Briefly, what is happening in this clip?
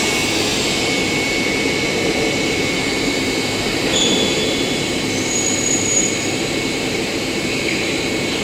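A PVC braided hose extrusion line and its braiding machine running: steady machine noise with two thin, high, steady whines.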